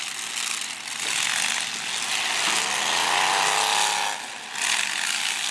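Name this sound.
demolition derby car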